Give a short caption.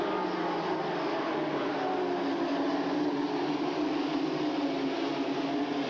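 A pack of V8 stock cars at racing speed: a steady, loud blend of engines, with several engine notes slowly drifting up and down in pitch as the cars pass.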